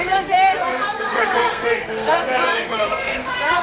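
Several people talking at once: overlapping voices and chatter, with no single voice standing out.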